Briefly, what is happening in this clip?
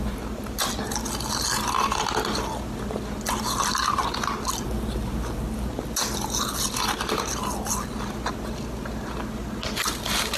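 Crushed ice being chewed close to the microphone: bursts of crisp, crackling crunches, a mouthful at a time, with short pauses in between.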